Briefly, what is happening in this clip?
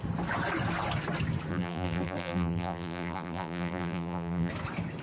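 Wet sponge scrubbing the inside wall of a stainless water storage tank, with water splashing and dripping in irregular strokes.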